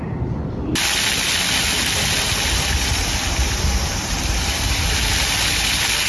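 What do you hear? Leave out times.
Water spraying from a plaza floor fountain.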